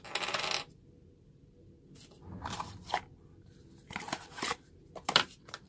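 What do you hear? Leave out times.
Unboxing handling noise: cardboard packaging and small plastic camera accessories are picked up, slid and set down.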